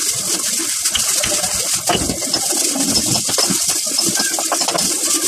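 Hands pressing and patting maize-flour dough on a kitchen counter, with soft taps and one sharp knock about four and a half seconds in. A pigeon's low, wavering cooing goes on behind.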